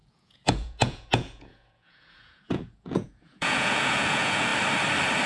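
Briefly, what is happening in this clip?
Runs of sharp hammer strikes on a chisel and punch driven against a seized key in the steel shaft of a Bridgeport 6F power feed gearbox.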